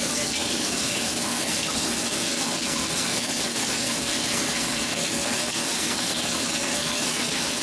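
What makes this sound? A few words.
faucet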